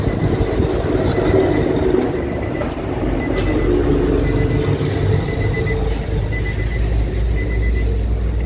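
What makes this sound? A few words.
car door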